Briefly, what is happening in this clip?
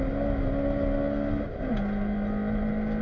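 Honda Civic rally car engine heard from inside the cabin, pulling hard through the gears on a stage.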